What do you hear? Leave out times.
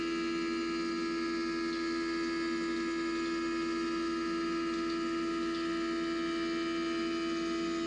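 Haas Mini Mill 2 CNC vertical mill cutting a 6 mm steel plate, giving a steady whine of several held tones as the spindle and cutter work through the cut.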